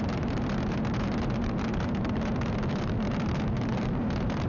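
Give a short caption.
Steady wind buffeting and road rumble on the microphone of an action camera mounted on a moving road bike, a constant low drone with no let-up.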